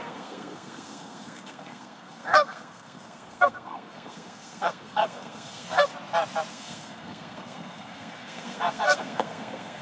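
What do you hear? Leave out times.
Geese honking over and over, in short single calls and quick runs of several honks, over a steady low background noise.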